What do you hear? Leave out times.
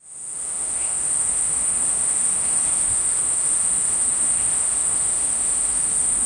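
Steady high-pitched drone of insects in bush, holding level throughout.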